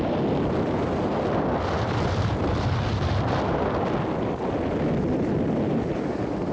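Steady rushing wind buffeting the microphone of a camera moving fast down a ski slope.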